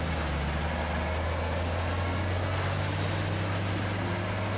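Motor vehicle engine running steadily with a low hum and road hiss, its pitch creeping up slightly as it drives.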